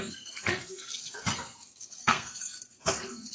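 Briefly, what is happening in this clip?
Chorizo frying in oil in a wok.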